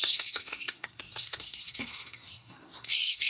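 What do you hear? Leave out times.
Lovebirds chattering in shrill, raspy bursts of rapid chirps, with wings fluttering inside the cage as a hand reaches in towards the nest box.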